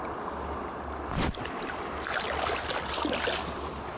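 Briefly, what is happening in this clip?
Steady rush of river current around a landing net held in the water.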